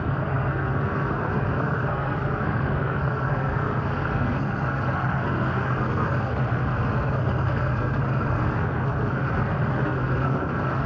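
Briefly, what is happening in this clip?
Triple Yamaha outboard motors of a 600 hp speedboat running steadily at speed: a loud, unbroken engine drone with a strong low hum, mixed with the rush of the wake.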